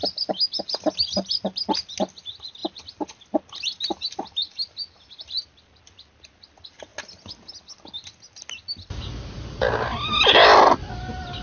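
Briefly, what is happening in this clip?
A mother hen clucking in a quick, soft series while her chicks peep high and fast.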